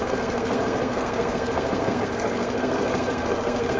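Pfaff creative icon computerized sewing machine running at a steady speed on its Start-Stop control, the needle stitching in a rapid, even rhythm over a constant motor hum.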